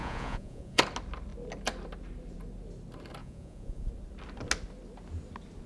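Door lever handle and lock clicking: a scattering of sharp clicks, the loudest about half a second in, as the handle is worked and pressed down. A steady hiss cuts off just before the clicks start.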